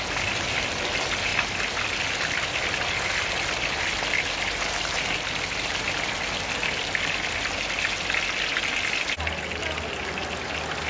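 Whole jelawat and red tilapia deep-frying in hot oil in a steel wok, a steady, dense sizzle and crackle as the fish fry toward half-crisp.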